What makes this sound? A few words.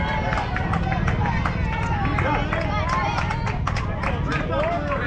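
crowd cheering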